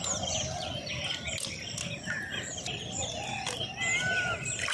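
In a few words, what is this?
water splash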